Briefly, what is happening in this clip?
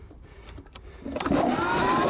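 StrikeMaster Lithium battery-powered ice auger running.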